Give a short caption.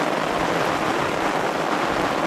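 Steady rain falling hard on a canvas awning overhead and on the lake, an even hiss with no breaks.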